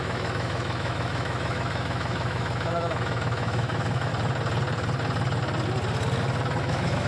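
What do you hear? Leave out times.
John Deere tractor's diesel engine running steadily with a continuous low drone, heard from on board the tractor.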